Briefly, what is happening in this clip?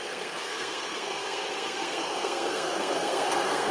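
Motor vehicles passing by, the noise swelling and fading.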